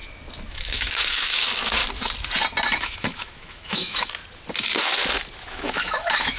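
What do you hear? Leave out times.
Coconut husk being torn off on a metal spike dehusker.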